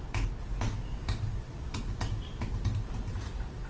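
Computer keyboard keys clicking in an irregular run of about a dozen keystrokes: a password being typed at an SSH login prompt.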